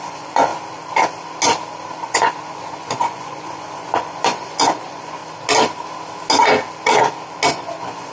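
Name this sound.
spatula stirring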